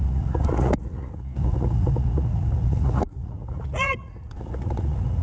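Low, steady wind rumble on a GoPro action camera's microphone, breaking off abruptly twice, with faint distant voices and one brief high-pitched call about four seconds in.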